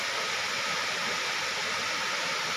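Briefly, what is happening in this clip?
Waterfall rushing steadily as it pours down tiers of dark rock.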